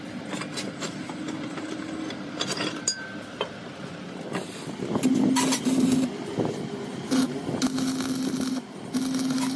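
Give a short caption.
Stick (arc) welder laying short runs on a truck tie rod end.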